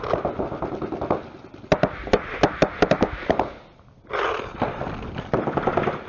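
Paintball markers firing in rapid strings of sharp pops, with a short lull about three and a half seconds in.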